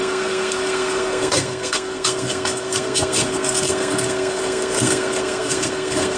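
Metal exhaust baffle pipe being handled and test-fitted into a motorcycle exhaust: one sharp metallic knock about one and a half seconds in, then lighter clinks and small ticks, over a steady hum.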